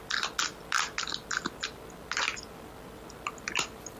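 A deck of tarot cards being shuffled and handled, a quick run of irregular light clicks and flicks of card against card. The clicks are dense in the first two and a half seconds and come back as a few more near the end, heard over a video-call connection.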